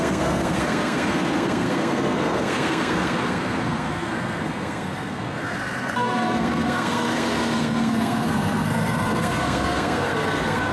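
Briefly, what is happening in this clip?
A Stuttgart DT8 Stadtbahn light rail car passing on street track.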